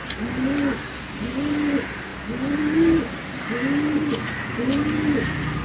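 A dove cooing: a steady run of low, arched coos, about three every two seconds.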